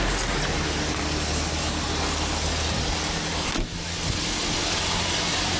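A 2009 Toyota Prius's 1.5-litre four-cylinder petrol engine running steadily. A car door shuts once about three and a half seconds in, the loudest sound, followed by a smaller click.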